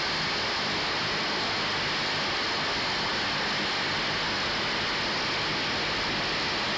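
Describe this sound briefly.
Dash 8 Q300's Pratt & Whitney PW123 turboprop engines running down at shutdown: a loud, steady rushing whine.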